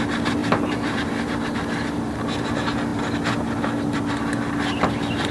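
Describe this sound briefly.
Paper towel rubbing and wiping over engine-bay parts, with many small scrapes and crackles, over a steady low hum.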